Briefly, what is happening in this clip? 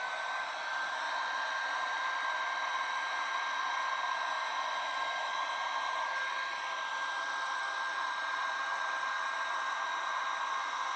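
Electric heat gun running, blowing hot air over wet resin.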